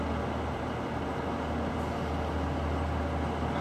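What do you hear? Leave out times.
Class 150 Sprinter diesel multiple unit's underfloor diesel engines idling with a low steady hum.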